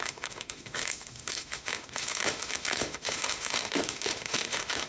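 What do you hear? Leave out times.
Paper mailer envelope crinkling and crackling in irregular sharp bursts as it is handled, slit along its edge with a folding knife blade, and opened and rummaged through.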